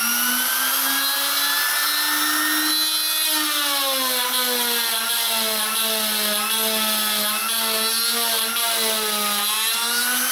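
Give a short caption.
Trim router running at full speed while cutting grooves in an MDF panel, its whine sagging and wavering in pitch as the bit takes load.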